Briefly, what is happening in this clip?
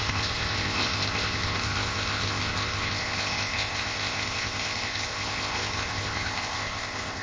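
Supercharged 6.2-litre LT4 V8 of a Chevrolet Camaro ZL1 1LE, fitted with headers, idling steadily through its quad-tip exhaust with a deep, even rumble.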